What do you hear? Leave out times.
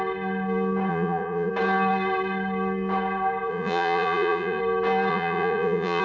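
Church bells ringing.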